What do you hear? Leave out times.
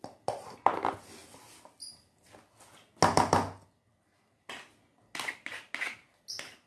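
Wooden spatula scraping and stirring a thick mix of rice, minced meat and cabbage in a large bowl, with a small bowl knocking against it as portions are scooped; an irregular run of scrapes and knocks.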